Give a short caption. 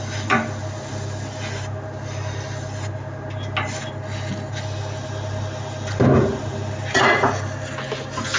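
Handling noise at an air-conditioner compressor: a hand rubbing and tapping on the pipework.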